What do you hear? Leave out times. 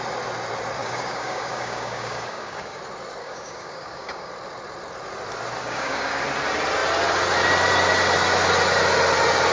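New Holland T7 210 tractor's six-cylinder diesel engine running under load, pulling a rotary harrow across the field.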